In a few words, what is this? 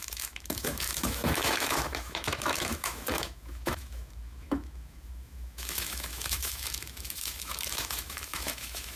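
plastic packaging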